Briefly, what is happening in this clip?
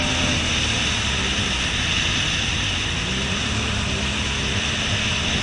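Jet ski engine running under way, its pitch rising and falling with the throttle, over steady wind and water-spray noise on the mounted camera.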